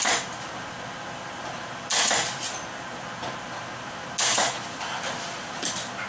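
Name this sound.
tool clicks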